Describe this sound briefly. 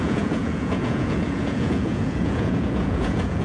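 Double-stack intermodal freight train rolling past close by: a steady heavy rumble of container-laden well cars, with wheels clicking on the rails throughout.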